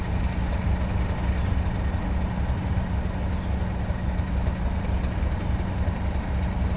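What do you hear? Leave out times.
Two British Rail Class 37 diesel locomotives, each with an English Electric V12 engine, idling steadily together while standing at the platform.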